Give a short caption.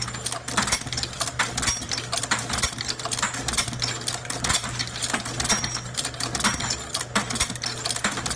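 Camdex automatic brass processor running on .45 ACP cases: a dense, continuous clatter of metallic clicks as the brass cases are indexed and pressed through the die stations, over a steady motor hum.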